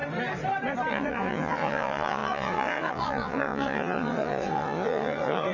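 Crowd chatter: many young men talking and calling out over one another at once, a steady dense babble of voices.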